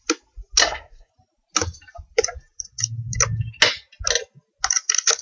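A dozen or so irregular plastic clicks and knocks as a USB programmer stick is handled and plugged into a laptop's USB port, with a short low rumble about three seconds in.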